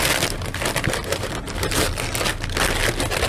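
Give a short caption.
Brown kraft packing paper and a cardboard shipping box crinkling and rustling as they are handled.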